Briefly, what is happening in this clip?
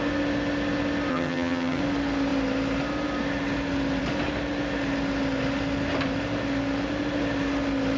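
Caterpillar backhoe loader's diesel engine running steadily under load while the backhoe digs, with a few faint knocks from the bucket working the ground.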